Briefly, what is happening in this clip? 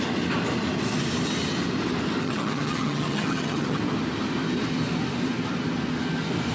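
Double-stack container train's well cars rolling past: a steady rumble of steel wheels on rail.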